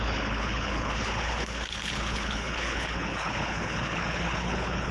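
Steady, loud rumbling noise with a low engine hum underneath, typical of heavy traffic on the road; it drops a little about two seconds in.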